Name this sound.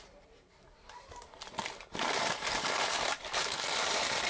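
packaging wrap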